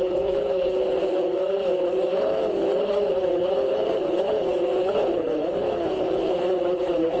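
FPV quadcopter's motors and propellers whining in flight, heard from the onboard camera, the pitch rising and falling continually as the throttle changes.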